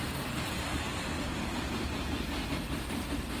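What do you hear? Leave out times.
Freight cars rolling past close by: a loud, steady rumble of steel wheels on the rails.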